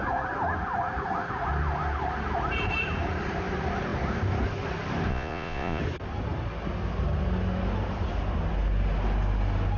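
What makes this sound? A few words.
siren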